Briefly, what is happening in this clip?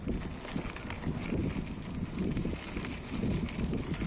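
Forever FM075 mountain bike rattling and knocking over rocky trail at speed on a descent, an irregular run of jolts, with wind rumbling on the microphone.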